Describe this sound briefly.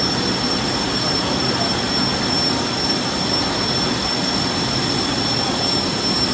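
Aluminium foil printing press running at speed: a steady mechanical running noise of rollers and drives, with a constant high-pitched whine over it.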